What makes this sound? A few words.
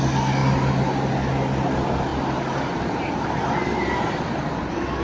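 car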